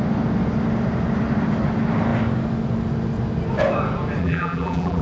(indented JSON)
{
  "date": "2011-09-06 08:55:00",
  "description": "From Trapani to Favignana Island on the Simone Martini boat.",
  "latitude": "38.01",
  "longitude": "12.51",
  "altitude": "6",
  "timezone": "Europe/Rome"
}